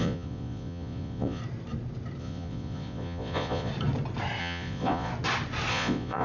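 Wooden frame parts being handled and rubbed together, with a few light knocks, then a couple of loud, sharp mallet blows near the end knocking the mortise-and-tenon joint home.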